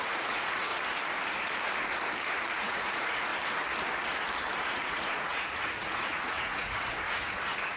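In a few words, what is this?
applause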